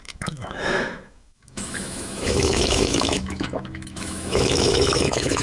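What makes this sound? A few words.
water fountain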